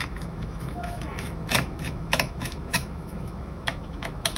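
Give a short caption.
Irregular light clicks and taps of fingers, tiny screws and small parts on an opened tablet's plastic frame and circuit board, with screws set down on a hard tabletop. The clicks come in quick clusters over a faint steady room hum.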